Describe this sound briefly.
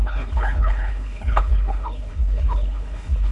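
Chickens feeding on rice from metal pots: soft clucks and short calls.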